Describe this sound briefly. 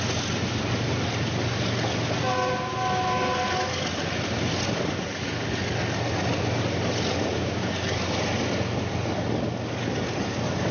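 Steady running rumble of a diesel-hauled passenger train at speed.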